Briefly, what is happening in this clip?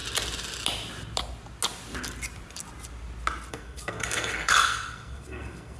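Thin clear plastic slime cup clicking and crinkling as yellow slime is taken out of it by hand, with a run of sharp snaps and crackles.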